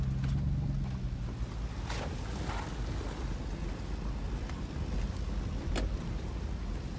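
Four-wheel-drive SUV driving slowly on a gravel track, heard from inside: a steady low engine and tyre rumble, with a few sharp ticks and knocks from the rough surface.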